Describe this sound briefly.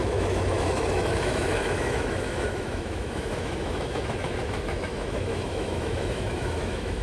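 CSX freight train's cars rolling past, steel wheels running on the rails in a steady loud rumble that swells and eases several times.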